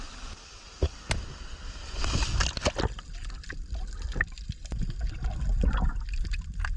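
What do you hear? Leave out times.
Water sloshing and gurgling around a camera held underwater, heard muffled with a steady low rumble and scattered small splashes, as a freediver swims and dives.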